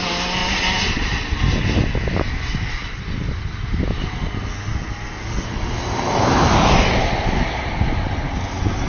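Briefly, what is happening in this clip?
Tony Kart's Vortex ROK 125cc two-stroke engine lapping the track, its pitch climbing and dropping again and again as the kart accelerates and lifts for corners.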